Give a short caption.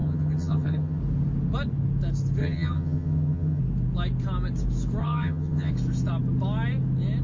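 Steady engine and road drone heard inside the cabin of a moving car, with a low hum throughout. A man's voice comes and goes over it in short stretches.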